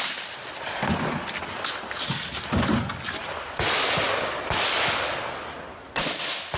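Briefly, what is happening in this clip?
Gunshots from a competitor firing a 3-gun stage.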